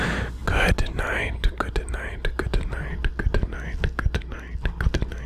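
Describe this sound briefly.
Close-up mouth sounds right on a foam-covered microphone.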